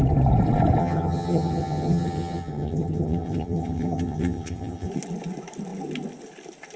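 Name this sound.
underwater bubbles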